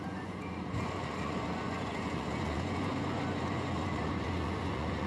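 Diesel engine of a tracked rice combine harvester running, getting louder about a second in and then holding a steady note as it puts out exhaust smoke.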